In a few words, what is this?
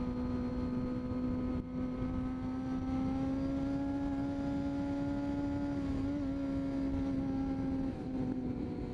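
motorcycle engine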